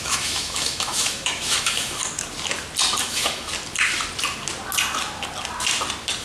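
Crunching and chewing of raw spicy field crabs, shells and all, with wet mouth smacks and short sharp cracks as the shells are bitten and pulled apart; the loudest cracks come about three and four seconds in, and another near the end.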